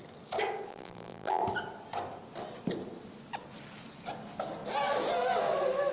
berlin - grimm slide
grimmplatz, slide, rutsche, playground, spielplatz